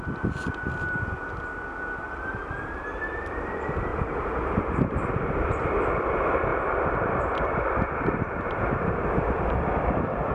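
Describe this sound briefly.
Neos Boeing 767-300ER's twin jet engines spooling up for takeoff.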